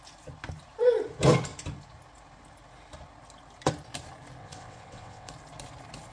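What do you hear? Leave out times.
Sauce ladled over rice in a stainless steel pot, and a metal ladle and spatula knocking against the pot's rim several times as the rice is mixed.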